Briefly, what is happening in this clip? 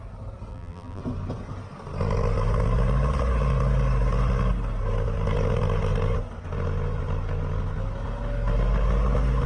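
Diesel engine of heavy earthmoving machinery working under load, revving up and easing off several times with its pitch rising and falling.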